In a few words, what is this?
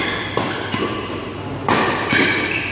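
badminton rally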